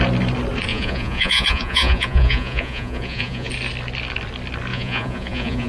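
Ride inside a moving gondola cable car cabin: a steady low hum, with a short cluster of sharp creaking clicks from the cabin about one and a half seconds in, then faint ticking.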